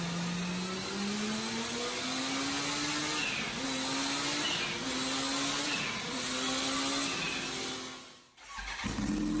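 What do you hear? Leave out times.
Kawasaki Ninja H2 Carbon's supercharged inline-four revving hard on a dyno run, its pitch climbing through the gears with a drop at each shift.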